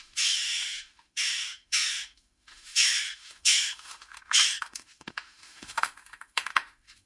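A western jackdaw nestling giving a series of harsh, breathy calls, about six, each under a second long, followed by a run of short sharp clicks and crackles in the last few seconds.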